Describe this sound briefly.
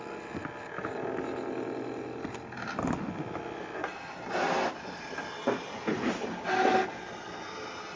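Brother ScanNCut SDX1000 cutting machine at work on a cut: its motors whine in steady tones that shift in pitch as the blade carriage and mat move.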